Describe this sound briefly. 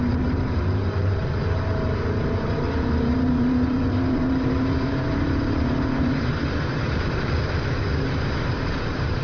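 Ford Mustang GT convertible's V8 engine and exhaust while driving, the engine note climbing and easing off with the throttle over steady road and wind noise.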